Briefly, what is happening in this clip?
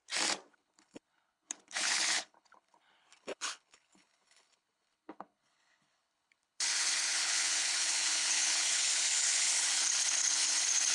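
Cordless drill-driver run in a string of short trigger bursts while driving screws.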